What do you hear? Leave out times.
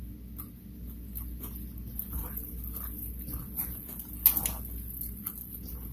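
Wet squelching and rustling of cabbage kimchi being mixed by a gloved hand in a stainless steel bowl, with scattered small clicks, over a steady low hum.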